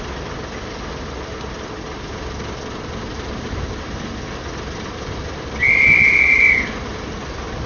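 A whistle blown once, a single steady high note lasting about a second, typical of a railway guard's whistle signalling that the train is ready to depart. Beneath it, the diesel engines of a Class 108 diesel multiple unit idle steadily at the platform.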